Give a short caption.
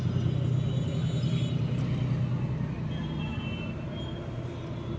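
A motor vehicle's engine running with a steady low hum that gradually fades away, over general street noise.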